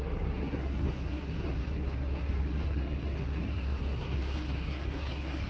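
A TransJakarta city bus's engine running close by, a steady low rumble under general street noise.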